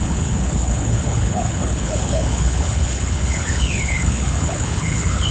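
Evening outdoor ambience: a few short, falling bird chirps in the second half, over a steady high insect drone and a low rumble.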